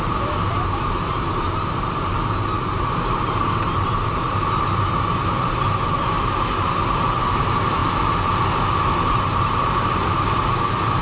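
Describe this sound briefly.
Steady rush of airflow over a DG303 glider's canopy, heard inside the cockpit in flight, with a constant higher tone held above the low rushing.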